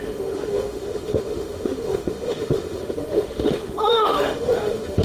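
Players shouting during a five-a-side football game, with sharp thuds of the ball being kicked: a few lighter kicks, then a hard kick near the end followed at once by loud shouts.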